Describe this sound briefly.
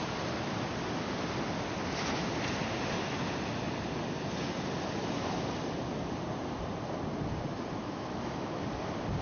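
Heavy surf: big waves breaking and washing up a stony beach in a continuous rushing noise.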